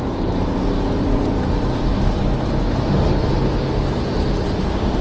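Steady engine and tyre noise inside a car's cabin as it accelerates on a wet motorway from about 80 toward 100 km/h, a low rumble.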